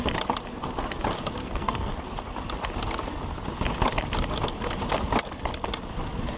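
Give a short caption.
Mountain bike running fast down a dirt trail: heavy wind noise on the microphone, with tyres crunching over dirt and the bike rattling and knocking over bumps throughout.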